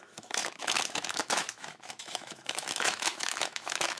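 Crinkling and rustling of a printed plastic-film blind bag being handled and opened by hand, in an irregular run of crackles.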